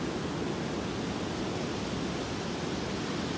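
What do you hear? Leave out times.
Surf breaking steadily on a sand beach, with wind on the microphone.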